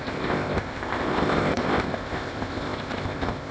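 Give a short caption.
Wind buffeting the microphone of a camera mounted on a moving mountain bike, over the rumble of knobby tyres rolling on a gravel forest track, with a few sharp clicks and rattles from the bike.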